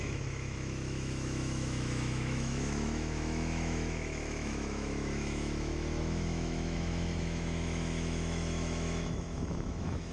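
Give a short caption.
CFMoto CForce 550 ATV engine running while riding a dirt track.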